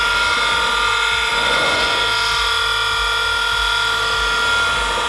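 Electric motor of a combination sharpening machine for planer knives and chisels, running steadily with an even whine as its cup grinding wheel spins free, not yet touching the knife.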